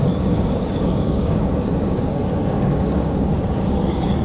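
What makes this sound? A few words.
blowtorch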